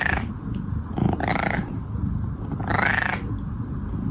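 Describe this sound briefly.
Domestic cat purring steadily.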